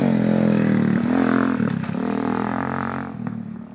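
Dirt bike engine revving up and down a few times as the bike rides past, then fading away after about three seconds.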